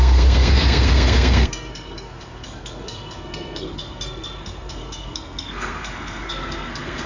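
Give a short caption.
A diesel freight train running close by.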